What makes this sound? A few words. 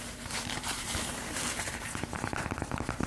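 crinkling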